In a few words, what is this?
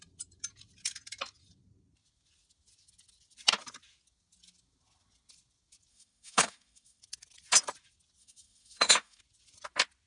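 packaging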